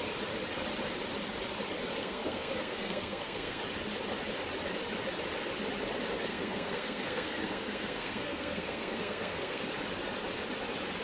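Steady rushing noise of a flowing stream, even and unchanging.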